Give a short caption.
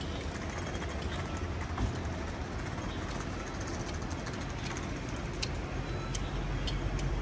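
City street traffic.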